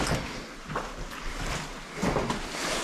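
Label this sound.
footsteps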